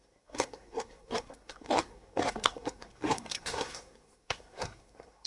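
Close-up chewing of a bite of fresh cucumber: a run of short, irregular crunches.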